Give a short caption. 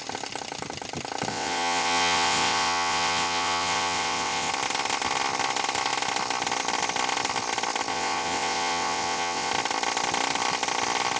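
Small homemade single-cylinder two-stroke engine running fast on a gasoline and oil mix, a steady high-pitched buzz.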